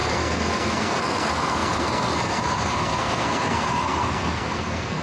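Class 170 Turbostar diesel multiple unit passing close by: its underfloor diesel engines and wheels make a steady rumble with a steady whine over it.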